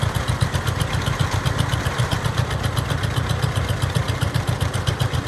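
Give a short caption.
1939 John Deere H tractor's two-cylinder engine running under way, with an even, rapid popping exhaust beat that stays steady throughout.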